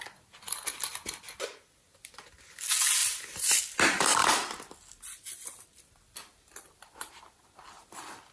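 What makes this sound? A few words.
zipper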